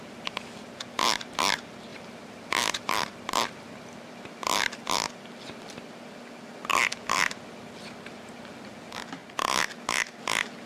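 Teeth of a plastic comb being strummed: short raspy zips, mostly in pairs, with a run of four or five near the end, while a cat licks and chews at the comb in reaction.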